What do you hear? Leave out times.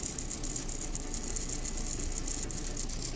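Small yellow plastic-gearbox DC hobby motor spinning a wheel, its gears running with a fast rattling whir.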